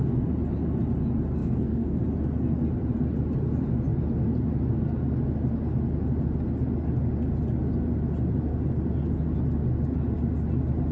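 Steady low rumble inside the cabin of a Boeing 737-800 in flight: engine and airflow noise at an even level.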